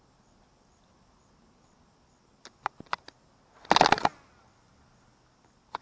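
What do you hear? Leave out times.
A few sharp clicks.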